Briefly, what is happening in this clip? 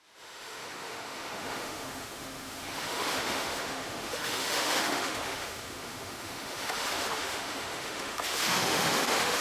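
Sea waves washing in and drawing back.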